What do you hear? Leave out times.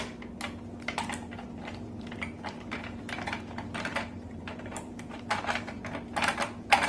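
Hard plastic toy parts clicking and clacking as a take-apart toy airplane's landing-gear leg and wheel are handled and fitted against its plastic fuselage.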